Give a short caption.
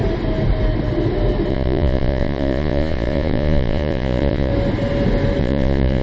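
Steady rush of air over the ASW 20B sailplane's canopy and fuselage, heard inside the cockpit in flight, with no engine.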